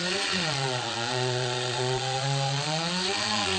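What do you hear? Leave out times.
Chainsaw running at high revs, its pitch sagging as it bogs down in a cut and briefly dropping away and picking up again.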